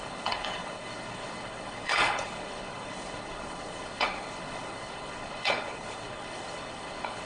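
A serving plate and a knife clinking against the rim of a mixing bowl as diced fruit is scraped off the plate into it. There are about six sharp clinks with a brief ring, a second or two apart, and the loudest comes near two seconds in.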